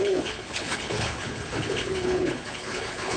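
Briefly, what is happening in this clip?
Pigeons cooing.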